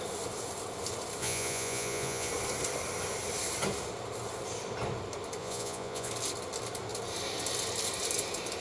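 Steady hum and hiss inside the cabin of a JR East 185-series train standing at a platform, with a short knock about three and a half seconds in.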